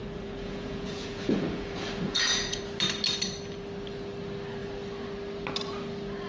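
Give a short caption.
Metal clinks and knocks as a pipe is set into a lathe's four-jaw chuck and the chuck key is fitted to tighten the jaws, in clusters with a steady hum underneath.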